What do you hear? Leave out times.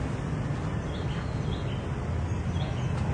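Outdoor street ambience.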